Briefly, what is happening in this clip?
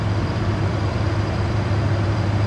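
Heavy diesel engines of a SHANTUI crawler bulldozer and dump trucks running steadily.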